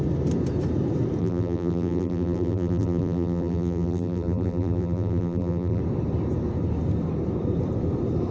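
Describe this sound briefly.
Jet airliner's engines at takeoff power heard from inside the cabin: a steady, loud roar with faint steady tones through the takeoff run and climb.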